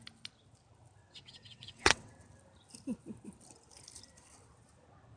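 Leaves and twigs rustling and brushing close to the microphone as kittens move through the branches, with one sharp knock a little under halfway through.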